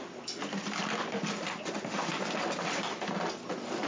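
Paper bag and gloves rustling as dry ice is dug out of a cooler: a string of irregular soft crinkles and small knocks.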